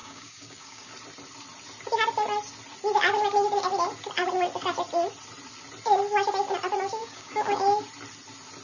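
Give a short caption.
Water running steadily from a sink tap during face washing.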